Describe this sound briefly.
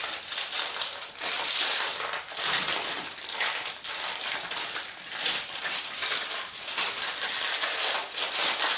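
Plastic packaging crinkling and rustling, with many small irregular clicks and taps, as protective tape and wrapping are peeled off a new automatic espresso machine and its parts.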